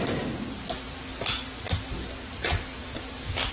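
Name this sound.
trading cards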